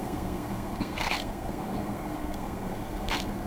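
Canned milk being sipped from mugs: two short slurping sips, about a second in and again near the end, over a low steady hum.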